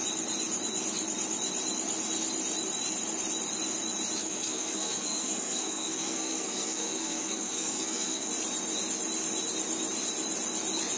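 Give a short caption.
A continuous high-pitched trill of night insects over a low steady hum.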